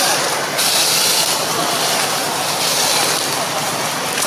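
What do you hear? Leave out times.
Outdoor forest ambience.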